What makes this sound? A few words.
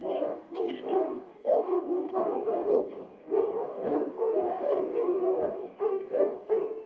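dog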